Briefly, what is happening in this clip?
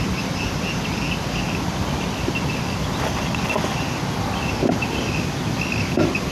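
PVC irrigation pipe and fittings being handled, faint.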